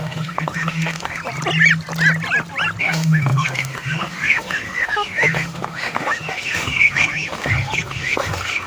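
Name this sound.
duck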